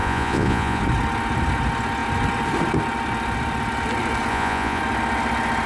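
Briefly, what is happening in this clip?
Garbage truck engine idling with a steady whine.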